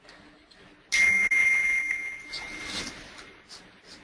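A bright ding about a second in, sounding again a moment later, its ringing tone fading over about two seconds.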